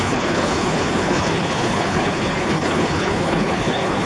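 Steady low rumble of the container ship Wan Hai 503 passing close under way, its engine noise blending with the wash of water along the hull, with no distinct events.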